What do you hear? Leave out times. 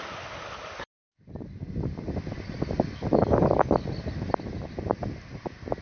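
Wind buffeting the phone's microphone in irregular gusts.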